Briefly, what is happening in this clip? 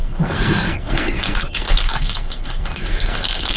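Foil wrapper of a trading-card pack crinkling and tearing as it is opened by hand.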